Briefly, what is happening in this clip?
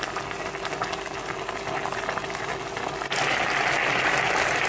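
A pot of mustard greens, spinach and fenugreek bubbling on the stove in its own water, cooking down.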